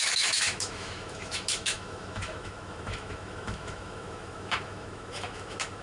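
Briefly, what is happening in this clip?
Hands working a latex balloon figure with a marker.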